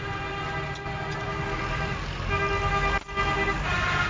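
Vehicle horns honking in street traffic: one long, steady horn note, then a second, higher horn briefly near the end, over a low traffic rumble.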